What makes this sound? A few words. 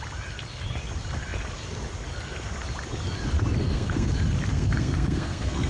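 horses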